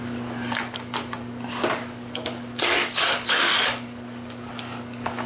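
Cordless drill/driver backing screws out of a leaf blower's plastic housing in three short bursts a little past the middle, after a few light clicks of tool and plastic being handled.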